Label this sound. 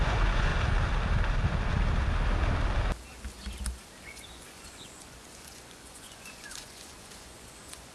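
wind noise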